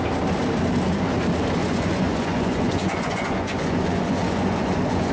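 Cab noise of an Alco WDM-3A diesel locomotive under way: its 16-cylinder ALCO 251 diesel engine chugging steadily over constant wheel and rail noise.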